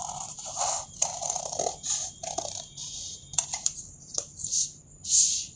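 Large metal tailor's shears cutting a curve through stiff buckram: a run of faint, irregular crisp snips and crunches with short pauses, ending with a light knock as the shears are set down on the table.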